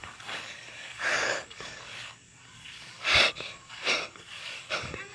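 A person breathing hard into a close microphone: a few heavy, wheezy breaths, the loudest about three and a half seconds in, with light bumps from handling the phone. The sound cuts off abruptly near the end.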